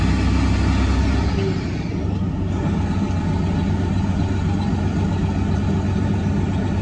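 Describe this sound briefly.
A log truck's Detroit diesel engine running on the road, heard from inside the cab.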